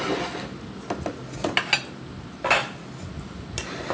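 Plates and dishes clinking and knocking on a tabletop during a meal eaten by hand: about half a dozen sharp, separate clinks, the strongest around two and a half seconds in.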